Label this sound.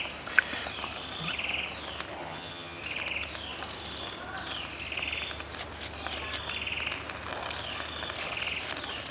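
animal calls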